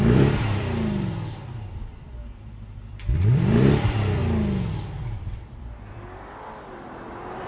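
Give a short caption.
BMW 750i twin-turbo V8 through a Dinan free-flow exhaust, heard at the tailpipe.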